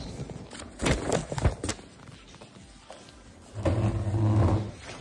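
A few sharp knocks and thuds about a second in, then a loud, low, steady scraping drone for about a second near four seconds in, typical of a chair being dragged across a hard floor.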